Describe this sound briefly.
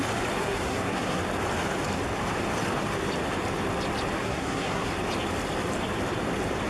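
Harbour water washing against a breakwater of concrete tetrapods, with wind on the microphone, over a low steady hum from a large container ship passing close by.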